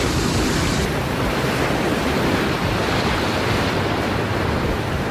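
Waves breaking and washing over jetty rocks in choppy surf, a steady rush of water, with wind buffeting the microphone.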